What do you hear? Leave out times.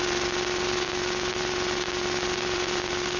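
Hiss and crackling static on a light aircraft's radio/intercom audio feed.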